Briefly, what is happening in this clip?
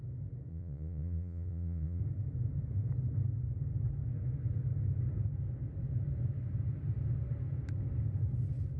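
A car driving on wet asphalt, heard from inside: a steady low rumble of engine and tyres.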